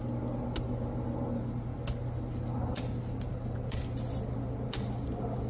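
Metal hoe blade (a jembe) chopping into dry, hard soil, five sharp strikes about a second apart, over a steady low hum.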